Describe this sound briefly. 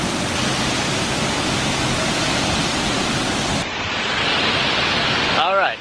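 Salto del Laja waterfall.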